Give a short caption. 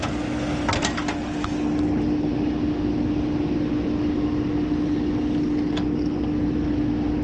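JCB backhoe loader's diesel engine running steadily under load with an even drone as the backhoe digs.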